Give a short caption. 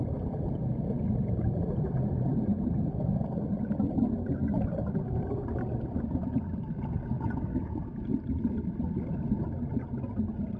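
Underwater ambience: a steady, muffled low rumble with bubbling, the air venting from sea-trek diving helmets, heard from beneath the surface.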